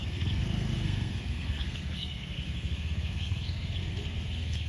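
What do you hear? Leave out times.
A large flock of ducklings peeping all at once, a dense, continuous chatter of many overlapping high chirps, over a steady low rumble.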